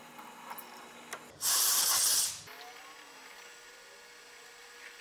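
A burst of compressed air from a blow gun, about a second long, blowing metal chips off a freshly drilled part held in a milling-machine vise. A few light clicks come just before it.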